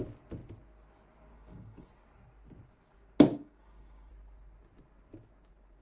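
Small clicks and knocks from handling a folding knife and tools on a silicone work mat: a quick run of clicks at the start, faint ticks, and one loud sharp click about three and a half seconds in.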